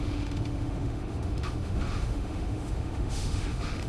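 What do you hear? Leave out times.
Car driving slowly, heard from inside the cabin: a steady low engine and road rumble with light creaks and ticks.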